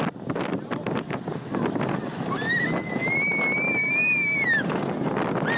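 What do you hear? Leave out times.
A small child squealing with delight on a roller coaster.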